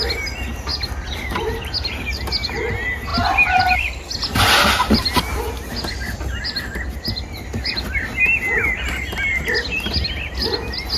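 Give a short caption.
Small birds chirping throughout, many short quick chirps overlapping one another, with a few soft knocks from hands working dough on a wooden board.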